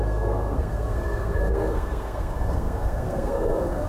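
Passenger aircraft flying low overhead on its approach to land: a loud, swelling and ebbing rush of engine noise with a steady high whine. Low wind rumble sits underneath.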